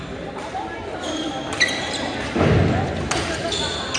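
Badminton doubles rally on a hardwood gym floor: sharp racket hits on the shuttlecock and short sneaker squeaks, with a louder, deeper burst of noise about two and a half seconds in. Voices from players and neighbouring courts run underneath.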